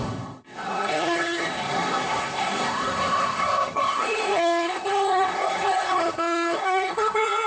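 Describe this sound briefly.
A tour bus's basuri horn playing a tune: a string of held and short notes stepping up and down in pitch.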